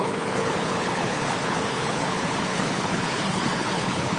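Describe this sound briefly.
Dense rush-hour road traffic on a busy multi-lane road heard from above, a continuous mix of engines and tyres.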